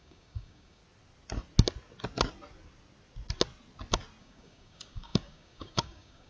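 Sharp clicks of a computer mouse and keyboard, in three quick clusters about a second apart, as spreadsheet cells are copied and pasted.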